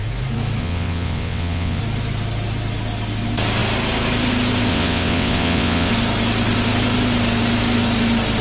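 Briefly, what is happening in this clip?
A homemade bandsaw mill's engine runs steadily while its blade saws through a large elm log.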